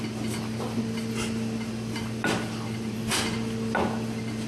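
Wooden rolling pin rolling out pasta dough on a plastic cutting board, with sharp knocks of the pin against the board, three of them in the second half. A steady low hum runs underneath.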